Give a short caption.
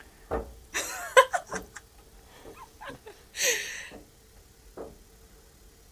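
A loose rope outside a ferry cabin's porthole slapping against the window: irregular knocks and thumps.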